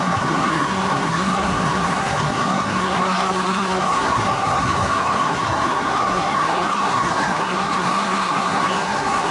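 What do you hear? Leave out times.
Garvie threshing mill working through sheaves, running steadily together with the engine that drives it, with a steady high hum over the machine noise.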